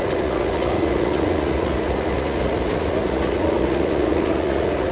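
A train's engine running with a steady, even-pitched drone.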